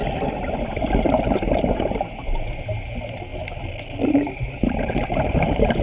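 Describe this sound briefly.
Underwater bubbling and gurgling from a scuba diver's exhaled bubbles and regulator, heard through the camera housing.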